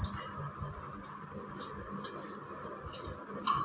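Crickets trilling steadily on one high pitch in the background, with faint low bumps of someone moving about on a hard floor.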